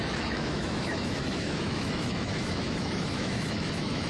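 Jet engine of a land-speed-record car running at speed: a loud, steady, unbroken roar.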